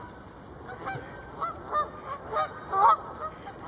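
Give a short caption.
Canada geese honking, many short calls from several birds overlapping at an irregular pace, some much louder than others.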